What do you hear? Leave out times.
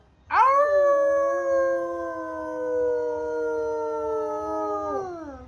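Rottweiler howling.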